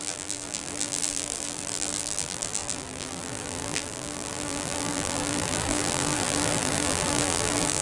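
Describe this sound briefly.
Vacuum excavation truck running with its large suction hose down in the vault.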